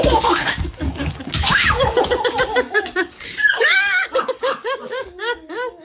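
Laughter: a quick run of short ha-ha sounds, about four a second, in the second half. Before it, wrapping paper crinkles as it is handled.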